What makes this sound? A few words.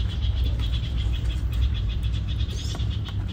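animal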